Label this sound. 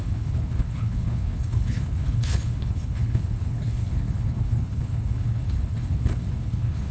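wax instrument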